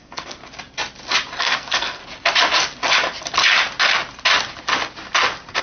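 Foam wing half of a model F-22 jet being pushed along its carbon fiber wing spar and into the fuselage: a run of short scraping, rubbing strokes, loudest a little past halfway.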